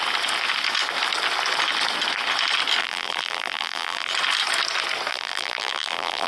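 Carrera e-bike's tyres rolling over a gravel track: a constant crackle with frequent sharp clicks and rattles from the bike jolting on the stones.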